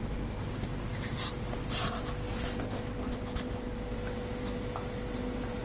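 Steady background hiss with a faint steady hum, and a few brief rustles, the loudest about two seconds in.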